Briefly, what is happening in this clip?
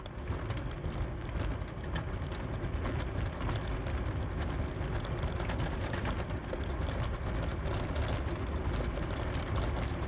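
Unpowered soapbox cart rolling fast down a lane: a steady loud rumble of its wheels on the road surface and wind buffeting the onboard camera.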